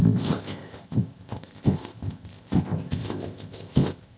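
Play-tent fabric rustling and crinkling with scattered soft bumps as a child shifts around inside the tent.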